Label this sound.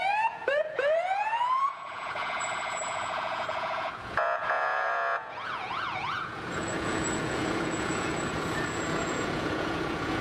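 siren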